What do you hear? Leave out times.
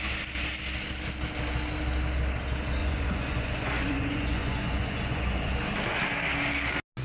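Compact excavator's diesel engine running steadily while it works its bucket in a gravel pile.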